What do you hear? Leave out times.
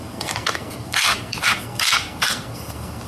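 Hard plastic parts of a Gudetama Marugoto Pudding egg pudding maker clicking and scraping as an egg is fitted into its holder and a threaded ring is put on. Scattered sharp clicks.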